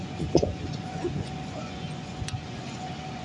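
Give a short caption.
A steady low mechanical hum, like an engine running, with a faint constant whine over it. Brief snatches of distant voices come through a couple of times.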